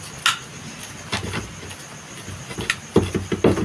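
Small screwdriver turning a screw through a rubber flip-flop disc into a wooden broom handle: scattered small clicks and creaks, a sharp click about half a second in and a cluster of clicks near the end.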